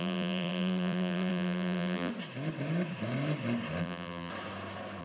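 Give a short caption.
Diesel pickup truck engine held at high revs under full load while pulling a weight sled, with a high whine over it for much of the pull.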